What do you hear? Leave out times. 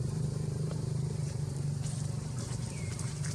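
A motor engine running steadily as a low drone.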